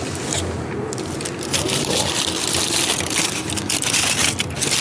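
Paper wrapping crinkling and crackling as a wrapped döner kebab is handled and unwrapped, with many short crackles throughout.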